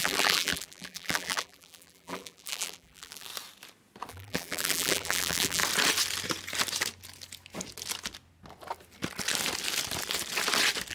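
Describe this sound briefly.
Foil-wrapped Bowman Chrome trading-card packs crinkling and rustling as they are handled, in repeated bursts with short pauses.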